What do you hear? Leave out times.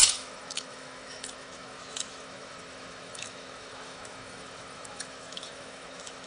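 Close-miked eating: wet chewing and squishing mouth sounds with scattered small clicks of fork and fingers on a plate, over a steady low hum.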